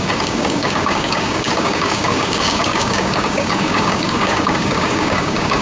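AICOK 12-cup drip coffee maker starting to brew: faint, irregular ticking and crackling as its heater begins to warm the water.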